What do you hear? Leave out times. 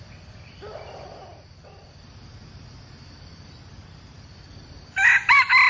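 Red junglefowl rooster crowing.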